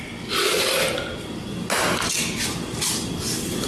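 Several short scraping and rubbing sounds, a second or so apart: a metal putty knife being picked up and handled on ceramic floor tile.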